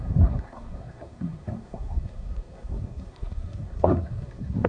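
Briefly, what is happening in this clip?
Small boat drifting in choppy water, waves lapping and slapping against the hull over a low rumble, with irregular knocks and clatter from fishing gear being handled on board. No engine is running.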